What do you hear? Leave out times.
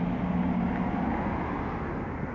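A motor vehicle passing.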